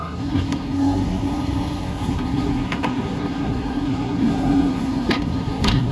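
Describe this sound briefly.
Side-loader garbage truck emptying a wheelie bin with its automated arm: the diesel engine revs up and down to drive the hydraulics, holding a steady pitch while the arm lifts, with sharp knocks as the bin is tipped and set back down.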